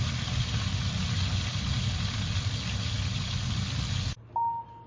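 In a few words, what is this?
frying chicken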